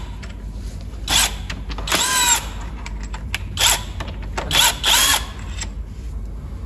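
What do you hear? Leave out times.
Handheld power tool run in about a dozen short bursts, its motor whine rising and falling with each pull of the trigger, as fasteners are run out during a diesel engine teardown.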